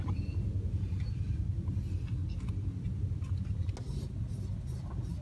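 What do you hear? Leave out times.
Steady low rumble of an idling car heard from inside the cabin.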